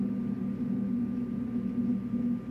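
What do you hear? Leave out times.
Steady mechanical hum with a thin high whine above it: a film projector running.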